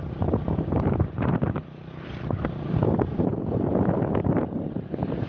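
Wind buffeting the microphone on a moving motorbike, with the bike's running and road noise underneath; the rush dips briefly about one and a half seconds in.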